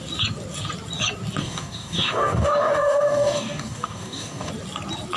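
Domestic kitten licking and nibbling its front paw while grooming: soft wet tongue clicks and mouth smacks, repeated irregularly and close up. A faint pitched sound joins in about two seconds in.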